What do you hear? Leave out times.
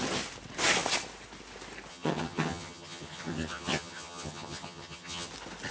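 Two small dogs playing rough on dry dirt: paws scuffling and scratching the soil as they chase and dig, with short dog vocal noises.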